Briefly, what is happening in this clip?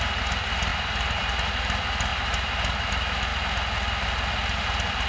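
Tractor engine running steadily, with a thin high whine held over it.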